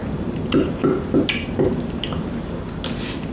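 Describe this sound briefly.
Eating sounds as a person tastes a spoonful of stew.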